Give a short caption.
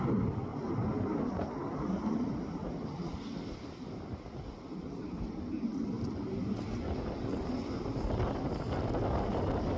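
Jet aircraft roaring, swelling and fading as it flies over, with wind buffeting the microphone.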